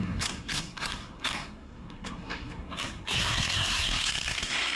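Ratchet wrench clicking in separate strokes, then a fast, continuous rattle of ratcheting for the last couple of seconds, as an exhaust stud is backed out of a generator's engine.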